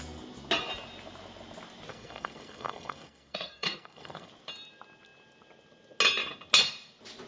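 A lid is lifted off an enamel pot of boiling chicken broth with a clink, and the water bubbles softly underneath. A few sharp metal clinks follow near the middle, then two loud clanks of the pot, lid or tongs being handled about two-thirds of the way through.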